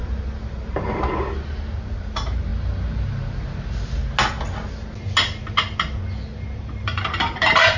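Ceramic plates and bowls clinking and clattering as they are lifted out of a kitchen cupboard and stacked on the counter: a string of sharp knocks, the loudest cluster near the end, over a steady low hum.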